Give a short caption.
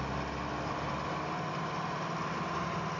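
Large farm tractor's diesel engine running steadily under load as it pulls a mounted mouldboard plough through soil, slowly growing louder as it comes closer.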